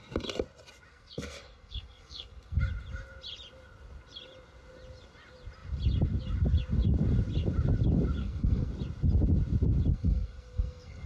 Soundscapes > Nature
Ambience inside the abalone shell 06/28/2023
Recording sound at the piano outdoors inside the abalone shell